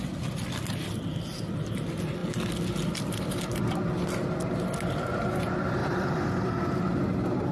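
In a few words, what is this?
engine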